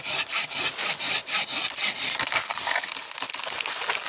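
Silky Gomboy 300 folding saw cutting through a fresh birch trunk in quick, even strokes, about five a second. A little over two seconds in the strokes give way to irregular cracking and splintering of the wood as the bent trunk breaks and goes down.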